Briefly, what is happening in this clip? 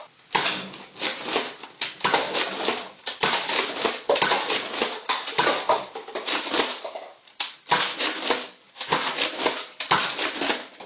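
Buzz Bee Air Warriors Thermal Hunter foam-dart blaster being worked and fired again and again.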